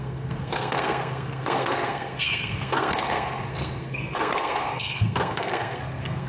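Squash rally: the rubber ball smacking off racquets and court walls in a quick, uneven series of hits, with short sneaker squeaks on the hardwood floor. A steady low hum runs underneath.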